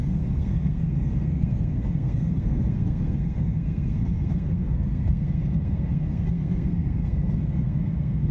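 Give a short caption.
Passenger coaches of an intercity express train rolling past as it pulls into a station: a steady, continuous rumble of steel wheels on the rails.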